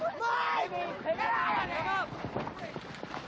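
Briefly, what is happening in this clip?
Several young people shouting and screaming in alarm, their voices overlapping and wordless.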